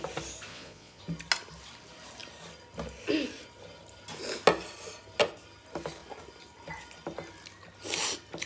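Hands mixing rice and curry on steel plates: soft squishing with scattered sharp clicks and taps against the metal plates.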